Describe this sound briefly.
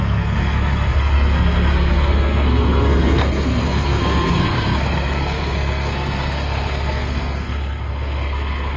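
Ford F650 box truck's Caterpillar diesel engine running with a steady low hum.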